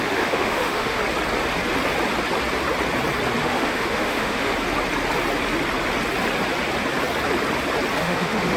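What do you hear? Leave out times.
Mountain stream flowing steadily, an even rush of water with no breaks.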